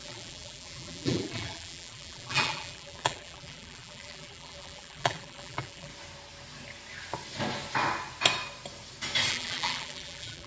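Metal fork clinking and scraping on a ceramic plate while eating, in irregular short strikes that come more thickly in the second half.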